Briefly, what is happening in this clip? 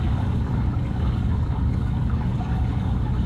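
Vortex water fountain running: water swirling and trickling steadily in a glass jar, with a steady low hum underneath.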